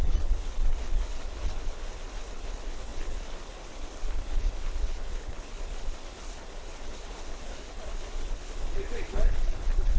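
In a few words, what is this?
creek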